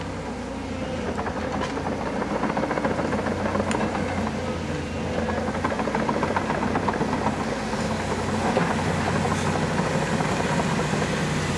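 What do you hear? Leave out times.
Diesel engine of a tracked hydraulic excavator running steadily as it digs and loads spoil.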